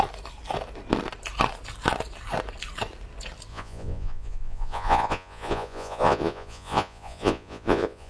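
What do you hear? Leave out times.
Clear hard ice being bitten and chewed close to a lapel microphone.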